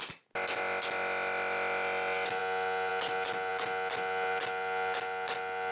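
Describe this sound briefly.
Pneumatic brad nailer firing a fast run of shots into pine boards.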